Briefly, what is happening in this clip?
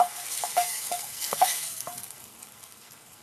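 Small onions and curry leaves frying in coconut oil in a small pan, a steady sizzle.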